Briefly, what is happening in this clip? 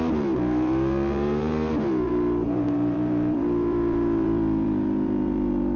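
2008 Suzuki SV650S's 90-degree V-twin engine pulling through the gears: the revs climb quickly and drop at each upshift, several shifts in a row. This happens in three bursts of acceleration.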